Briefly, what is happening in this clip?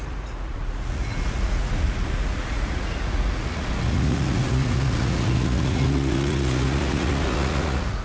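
Urban traffic noise: a steady rumble of passing vehicles.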